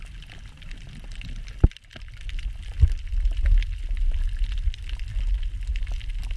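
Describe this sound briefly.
Underwater sound from an action camera in its waterproof housing.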